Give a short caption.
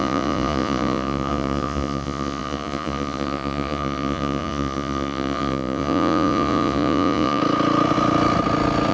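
Dirt bike engine running steadily as it is ridden along, heard from a helmet-mounted camera.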